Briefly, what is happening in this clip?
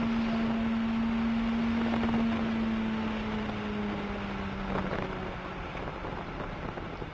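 Toyota MR2 Turbo's turbocharged four-cylinder engine heard from inside the cabin under hard acceleration.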